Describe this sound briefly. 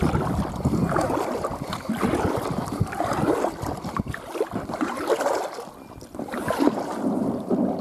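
A kayak paddle dipping and splashing in lake water in uneven strokes, with water lapping at an inflatable kayak's hull and some wind on the microphone.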